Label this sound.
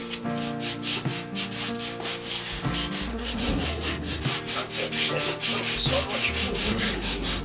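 sanding sponge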